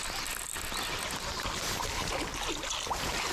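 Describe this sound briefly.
Heavy rain falling on the water and on a rain jacket, a steady hiss dotted with many small ticks and taps.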